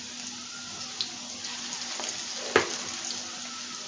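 Gram-flour pakoras deep-frying in hot oil in a kadhai: a soft, steady sizzle with fine crackles. A single sharp knock comes about three seconds in.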